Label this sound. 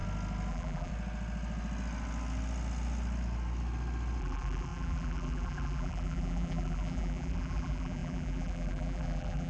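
skid steer engine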